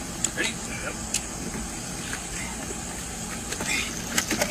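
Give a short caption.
Steady hum of a vehicle engine running.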